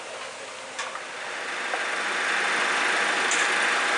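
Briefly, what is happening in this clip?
A steady mechanical engine sound with a strong hiss.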